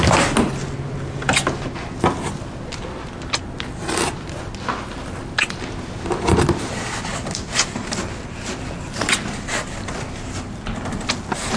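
A cardboard cutout being handled, with faces and hands pressed against it: scattered soft taps, scrapes and rustles at irregular intervals over quiet room tone.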